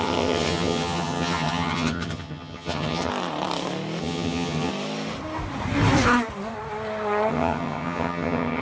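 Rally car engines at full throttle, the revs climbing and falling through gear changes as the cars go by at speed. There is a dip in level around two to three seconds in and a short, loud peak about six seconds in as a car passes close.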